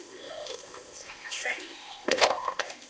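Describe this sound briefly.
Indistinct chatter of young children's voices, in short scattered bits.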